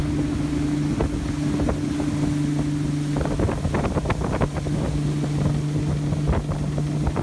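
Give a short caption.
Rinker ski boat's engine running at a steady drone while pulling a wakeboarder, with wake water rushing and wind buffeting the microphone.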